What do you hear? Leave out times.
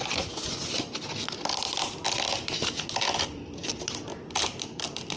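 Paper printout being torn off a printing calculator's roll against its serrated tear bar: several irregular rasping tears.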